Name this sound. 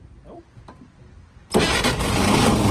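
truck engine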